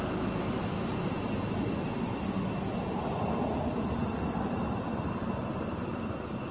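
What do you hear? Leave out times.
Outdoor background noise: a steady rushing that slowly swells and fades, with indistinct voices underneath.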